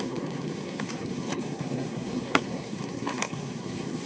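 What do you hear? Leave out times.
A few light clicks and knocks of plastic raised-bed brackets and stacking stakes being handled and fitted.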